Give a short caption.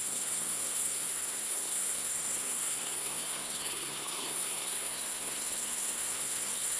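Insect chorus: a steady high-pitched drone, with a lower chirping trill breaking in several times.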